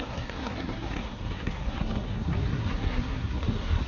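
Motobecane HAL Boost Eagle mountain bike rolling along rocky dirt single track. Steady tyre and trail noise with scattered clicks and rattles from the bike over bumps.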